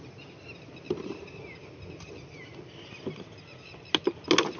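Soft scuffs and knocks of a hollow plastic container stuck over a dog's head as the dog moves over dirt and stones, then a couple of sharp plastic knocks about four seconds in as the container is grabbed by hand.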